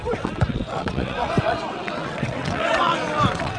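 Several voices shouting and calling over each other during football play, with a sharp thump of the ball being struck about three quarters of half a second in.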